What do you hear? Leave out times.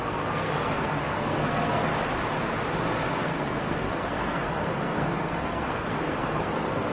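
Steady hum and hiss of distant road traffic, unchanging throughout.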